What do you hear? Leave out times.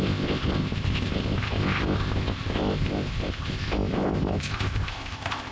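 Wind buffeting the camera's microphone while it moves along a gravel path: a loud, uneven low rumble that surges and eases.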